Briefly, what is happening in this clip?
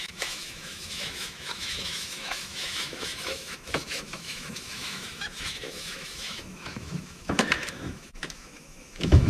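Magnaflux aerosol can of penetrant dye spraying into an engine's cylinder bore in a series of short hisses, mixed with knocks and rubbing from handling the can among the engine parts. It is the dye stage of a dye-penetrant test for a crack in the cylinder wall.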